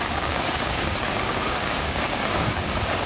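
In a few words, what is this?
rain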